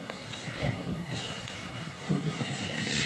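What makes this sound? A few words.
dirt bike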